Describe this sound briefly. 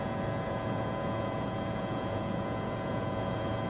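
Helicopter cabin noise in flight: a loud, steady drone of engine and rotor, with several constant high whining tones over it.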